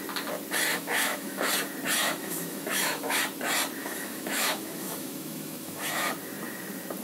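Felt-tip marker drawing on paper, faint: a quick run of about a dozen short strokes, then one longer stroke about five and a half seconds in.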